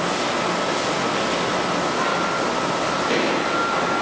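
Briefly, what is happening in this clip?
Steady machinery noise of a 5-gallon water bottling line with a robotic bottle loader and unloader: an even rushing noise with a faint high whine running through it and scattered light clicks.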